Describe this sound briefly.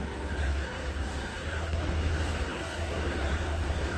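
Long Island Rail Road diesel push-pull train of bilevel coaches passing close along the platform, a heavy low rumble of wheels on rail with a steady high whine.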